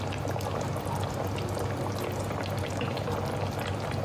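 Green chicken curry simmering in a stainless steel pot: a steady bubbling with many small, irregular pops.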